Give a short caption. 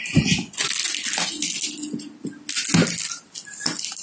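Plastic packaging crinkling and tearing as a bag is handled and opened by hand, in irregular bursts of rustling.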